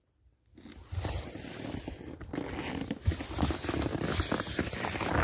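Snowboard sliding and scraping over snow, mixed with rustling and knocking from a handheld phone's microphone. It starts about a second in and grows louder toward the end.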